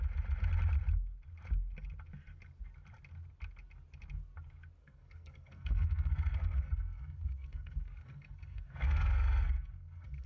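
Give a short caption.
Longarm quilting machine stitching along an acrylic ruler, its motor and needle running with a low rumble and a whir.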